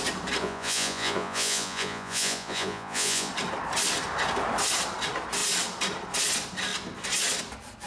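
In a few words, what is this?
woodworking tools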